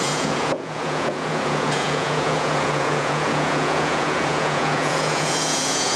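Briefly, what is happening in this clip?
Forrest Model 480i horizontal band saw running with a steady motor hum while its blade cuts into a round, ribbed plastic workpiece, with high-pitched screeching that rises and falls several times. The workpiece is not clamped, and the blade catches it and turns it in the cut.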